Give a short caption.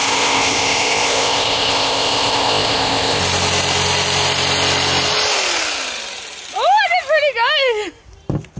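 Handheld Black+Decker electric jigsaw cutting a curve through an OSB sheet, its motor and blade running at a steady pitch.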